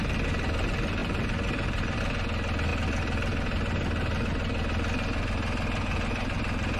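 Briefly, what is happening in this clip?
Tractor's diesel engine running steadily while it powers a boom sprayer.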